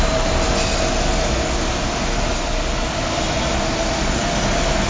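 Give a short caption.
CNC milling machine cutting heightfield relief into foam.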